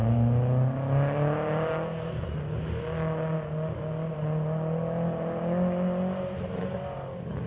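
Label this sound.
car engine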